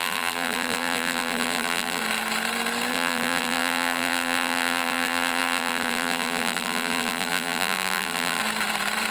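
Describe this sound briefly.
Quadcopter's four brushless motors (2836, 950 kV) and propellers whining steadily, heard from the craft's onboard camera. The pitch keeps rising and dipping slightly as the throttle changes in flight.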